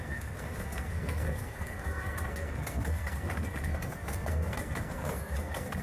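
Redwood Valley Railway's 15-inch-gauge miniature train cars rolling along the track: a steady low rumble with frequent irregular clicks of the wheels over the rails, and a thin steady high whine above it.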